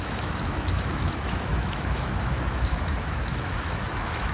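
Water trickling steadily by gravity out of a Sawyer Mini hollow-fibre water filter screwed onto an upside-down PET bottle.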